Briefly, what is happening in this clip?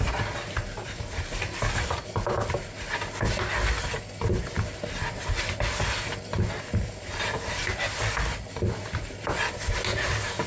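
Hands and a long, thin wooden rolling pin working gözleme dough on a wooden board.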